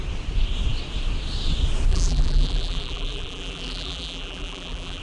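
Strong wind gusting in the mountains: a low, uneven rumble under a higher hiss. The gust swells to its loudest about halfway through and eases toward the end.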